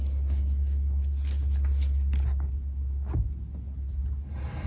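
Paper yarn rustling and scratching as it is crocheted with a hook, with a soft knock about three seconds in and a rustle near the end, over a steady low hum.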